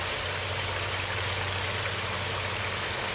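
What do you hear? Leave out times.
Small garden-pond waterfall splashing steadily over rocks into the pond.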